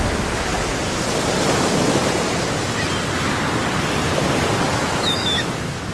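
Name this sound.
ocean waves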